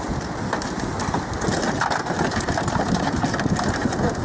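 Shattered tempered car-window glass crunching and tinkling as leftover fragments are knocked and scraped out of the frame with a hand-held rescue tool: many quick irregular clicks and crackles.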